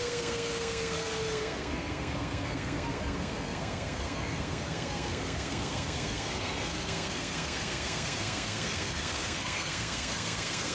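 Indoor fountain's water jets splashing into the basin, a steady rushing hiss. About two seconds in the high part of the hiss drops off for a couple of seconds as the jets change, then returns; a single held tone slides down and fades out just before.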